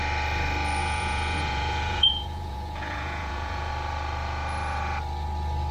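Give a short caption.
Motor-driven lap wheel spinning with a steady hum.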